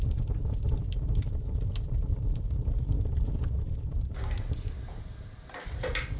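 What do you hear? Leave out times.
A steady low rumble with scattered faint crackles and clicks.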